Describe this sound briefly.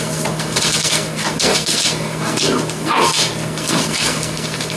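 Puppy yipping and whining in a run of short, sharp calls.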